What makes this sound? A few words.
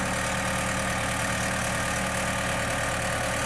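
skid steer engine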